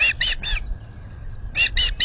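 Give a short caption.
Osprey calling.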